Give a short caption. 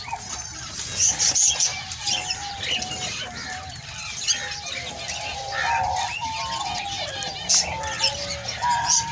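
A flock of budgerigars chirping and chattering.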